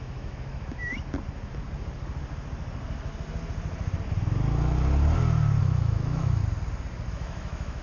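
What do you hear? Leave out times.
Motorcycle engine running under a heavy rumble of wind on the helmet-mounted microphone as the bike rides slowly.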